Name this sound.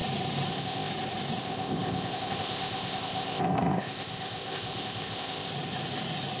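airbrush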